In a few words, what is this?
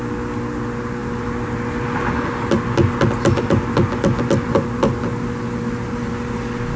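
knocking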